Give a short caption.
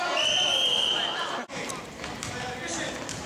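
Youth basketball game in a gym: a basketball bouncing on the hardwood court amid indistinct voices of players and spectators.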